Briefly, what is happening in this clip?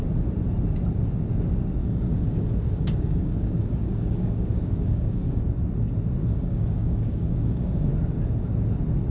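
Steady cabin noise of an Airbus A330-343 climbing after takeoff, heard from a window seat over the wing: the Rolls-Royce Trent 700 engines and the airflow make a deep, even rumble.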